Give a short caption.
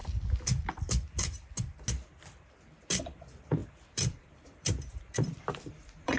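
Irregular knocks and clicks, coming in quick runs.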